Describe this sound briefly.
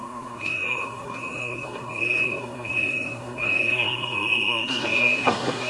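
ICE 1 high-speed train's door warning signal.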